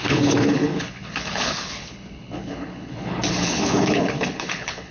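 Rustling, scraping and small clicks as paper packets of hot cocoa mix are emptied into a mug and laid on a wooden table.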